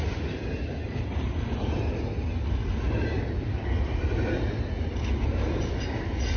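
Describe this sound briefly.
A train rolling past close by.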